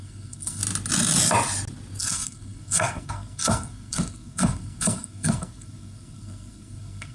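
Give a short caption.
A hollow-edge kitchen knife chops peeled ginger on a bamboo cutting board. First come a couple of longer slicing strokes.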